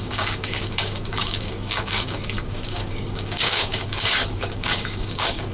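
Foil wrapper of a Panini Spectra trading card pack crinkling and tearing as it is pulled open by hand. There are a few louder rips a little past the middle.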